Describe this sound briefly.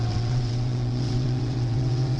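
Small motorboat's engine running steadily under way, a low hum with an even drone of overtones, over a hiss of choppy water and wind.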